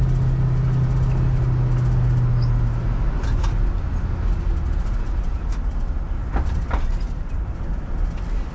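A car driving, heard from inside the cabin: steady engine drone and road noise. A steady hum drops lower in pitch about three and a half seconds in, and a few faint clicks come through now and then.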